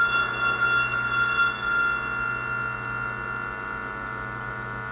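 Altar bells rung at the elevation of the host during the consecration, their ringing dying away: the higher tones fade out a few seconds in, leaving one fainter lingering tone. A low steady mains hum lies beneath.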